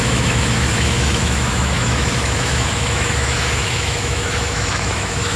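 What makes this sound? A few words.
motor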